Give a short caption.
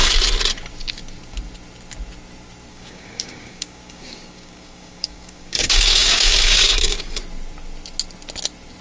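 Loose white plastic Lego bricks and hinge pieces clattering and clicking as they are handled in a pile, in three bursts.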